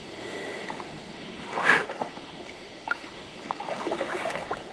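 Water splashing on a river surface: one sharp splash about two seconds in, then a run of smaller splashes and plops, as a Whopper Plopper topwater lure is fished across the water.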